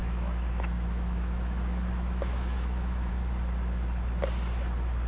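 Cessna 172's piston engine and propeller running steadily at run-up power of about 1800 RPM, heard inside the cabin during the pre-takeoff engine check.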